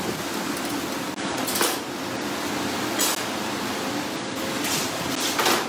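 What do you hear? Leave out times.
Wind buffeting the microphone over a steady hiss of shaved ribeye and cheese sizzling on a charcoal-heated griddle, with a few brief sharp sounds.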